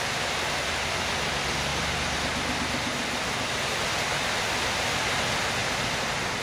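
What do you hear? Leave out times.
Heavy rain falling in a steady, loud hiss. Underneath.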